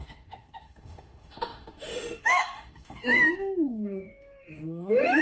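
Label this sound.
meow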